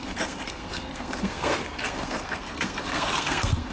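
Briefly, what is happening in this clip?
Close-up eating sounds: chewing, with a fork clicking and scraping on a plate.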